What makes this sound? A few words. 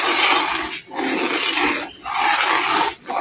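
spatula scraping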